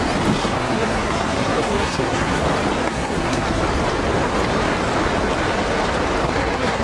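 Tsunami floodwater surging through a town, a loud steady rushing noise with the grinding of the wrecked houses and debris carried along in it.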